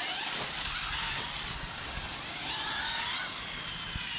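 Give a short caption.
Losi Super Baja Rey RC trucks' brushless electric motors and drivetrains whining, the pitch rising and falling as they speed up and slow down.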